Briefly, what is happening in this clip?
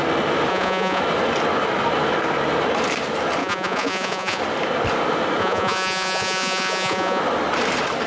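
Vimek 404 T8 compact harvester working, its 55 kW CAT diesel engine and hydraulics running steadily.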